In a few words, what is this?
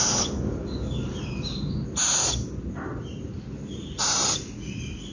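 owl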